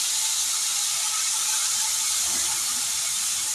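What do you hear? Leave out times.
Freshly added chopped tomatoes sizzling in hot oil and fried onion-spice masala in a pan: a steady frying hiss that eases off slightly.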